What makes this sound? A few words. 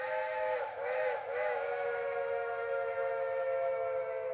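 steam whistle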